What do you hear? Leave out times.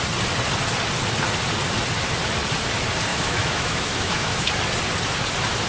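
Heavy summer rain falling, a steady dense hiss with scattered sharper drop hits.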